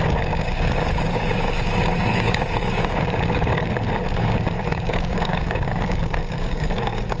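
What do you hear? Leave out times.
Heavy wind buffeting on the onboard microphone of an engineless soapbox gravity racer running downhill at speed, mixed with the steady rumble of its wheels on asphalt.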